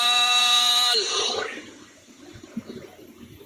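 A military commander's drawn-out drill command, one long vowel held on a steady pitch, breaking off with a drop in pitch just over half a second in. After it comes faint open-air hiss with a few small clicks.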